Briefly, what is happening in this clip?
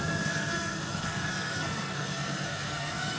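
Turbofan jet engines of a U.S. Air Force C-17 transport running as it taxis, a steady rushing noise with a high, steady whine.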